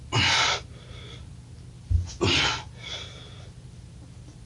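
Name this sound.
breathing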